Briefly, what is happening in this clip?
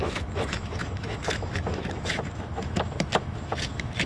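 Fillet knife cutting a large African pompano's fillet away from its rib cage: a string of irregular short clicks and scrapes as the blade works over the rib bones.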